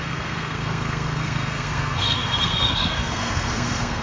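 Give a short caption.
Road traffic noise: engines of passing vehicles, swelling and fading.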